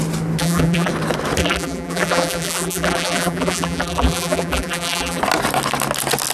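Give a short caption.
Plastic shrink-wrap crinkling and crackling as it is torn off a sealed box of trading cards and crumpled, with scattered clicks and rustles of the cardboard box and wrapped card packs being handled.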